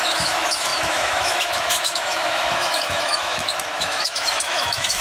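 Arena crowd noise under a basketball being dribbled on a hardwood court, with a string of short, sharp bounces.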